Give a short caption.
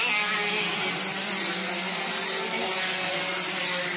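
Several racing karts' engines running as the pack passes through a corner, many overlapping engine tones shifting in pitch as they go by.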